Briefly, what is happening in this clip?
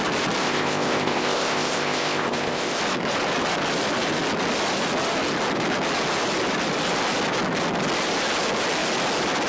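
Loud, steady wind noise buffeting the microphone of a camera mounted on a road bike's handlebars while riding at speed.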